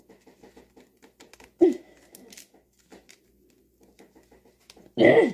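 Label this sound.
plastic handling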